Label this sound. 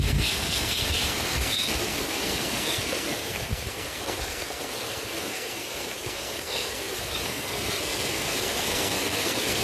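clay pot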